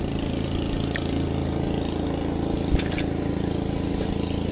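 Engine running steadily with an even low hum. A faint click comes about a second in and a sharp click about three seconds in, as a spinning-reel rod is cast.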